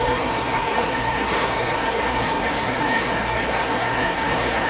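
A steady motor whir with a faint, constant high whine.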